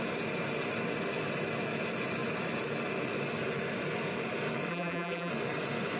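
LPG-cartridge brazing torch flame hissing steadily as it heats a copper pipe joint while a brazing rod melts into it. The flame noise cuts off suddenly at the very end as the torch is shut off.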